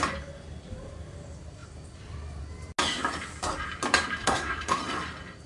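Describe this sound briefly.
A steel spoon stirring peanuts as they dry-roast in a metal frying pan.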